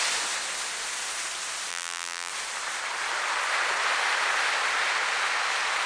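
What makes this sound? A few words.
sea waves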